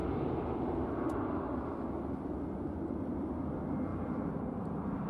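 The two Rolls-Royce BR710 turbofans of a Gulfstream G550 business jet climbing away after takeoff. They make a steady low rumble that slowly fades as the jet departs.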